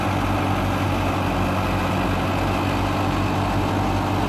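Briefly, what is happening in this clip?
Belarus 510 tractor's diesel engine running steadily under load, belt-driving a wheat thresher whose drum and pulleys whir along with it.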